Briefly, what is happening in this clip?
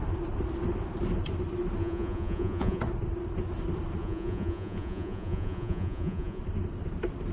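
Bicycle rolling along a concrete path, heard from the rider's action camera: a steady low noise of tyres and wind on the microphone.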